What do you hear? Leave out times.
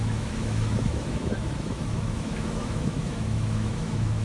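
Steady low drone of a large ferry's engines while under way at sea, with wind buffeting the microphone.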